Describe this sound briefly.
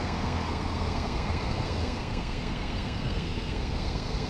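Steady wind rush on the microphone over the TVS Apache RTR 200 4V's single-cylinder engine running at a steady highway cruise.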